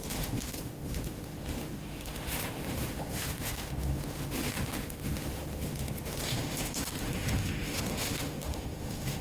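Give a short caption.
Lettuce leaves being torn by hand in a thin plastic glove: faint, crisp tearing and crinkling with irregular small crackles.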